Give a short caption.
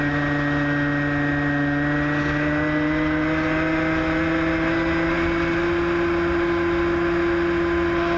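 Electric motor and propeller of a Skywalker 1680 RC plane running, heard from on board over a rush of wind. The motor slows.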